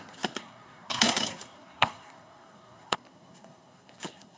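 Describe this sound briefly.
A basketball bouncing on an asphalt driveway and hitting the hoop: a string of sharp, separate thuds at uneven intervals.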